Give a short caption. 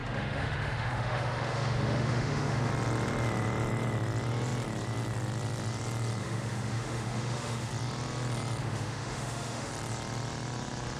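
String trimmer running at speed, its spinning line cutting grass and dirt along a sidewalk edge.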